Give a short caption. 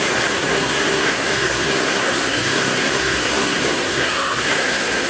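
Honda CBR929RR sportbike's inline-four engine running steadily while the bike rolls slowly along, its pitch wavering a little.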